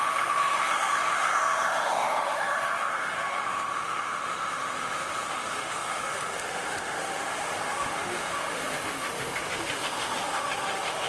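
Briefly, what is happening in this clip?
American Flyer S-gauge toy trains running on metal sectional track: a steady hum of the locomotive motors and wheels rolling on the rails, with two runs of rapid clicking.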